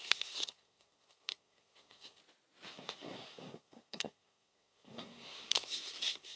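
Scratchy rustling in several short bursts, loudest near the start and again from about four and a half seconds in: handling noise from a phone's microphone brushing against a cat's fur and the bedding.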